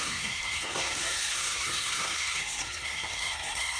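Small electric gearmotor on a ping pong ball pickup robot whirring with a steady high whine, its pitch wavering a little under load as its collector drum scoops up ping pong balls. A few short plastic clicks sound over it.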